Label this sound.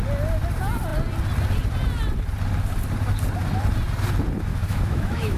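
dirt bike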